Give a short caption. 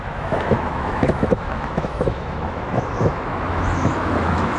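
Sector 9 longboard's wheels rolling fast on a concrete sidewalk, a steady rumble with frequent sharp clacks over the pavement joints.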